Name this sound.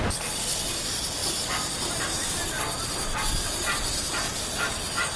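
wind-up toy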